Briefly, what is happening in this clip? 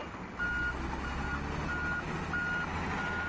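Shantui SD22 crawler bulldozer's diesel engine working hard, revving up and down, with a high whine that dips and rises.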